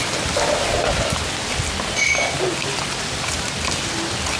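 Raw small eels being rubbed and turned by hand on a plastic plate: wet slithering with many small clicks. There is a short high chirp about two seconds in.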